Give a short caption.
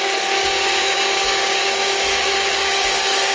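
Electric hand mixer running steadily at high speed, its twin beaters whirring through eggs and sugar in a bowl, with a constant motor hum.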